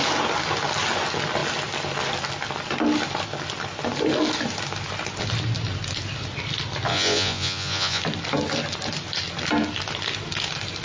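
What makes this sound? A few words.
frying pan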